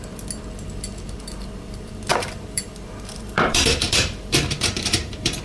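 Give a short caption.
Metal slingshot fishing darts and their tin case clinking and rattling as they are handled.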